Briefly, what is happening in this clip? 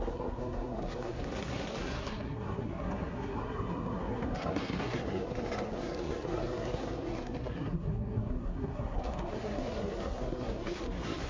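Rushing wind buffeting the microphone as a Rocky Mountain Construction Topper Track coaster train (Lightning Rod) runs at speed. A continuous rumble runs under it, with rattling clicks from the wheels on the track.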